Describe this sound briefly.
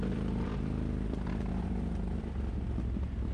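ATV engine running steadily as the machine rides a dirt trail, with wind buffeting the camera's microphone.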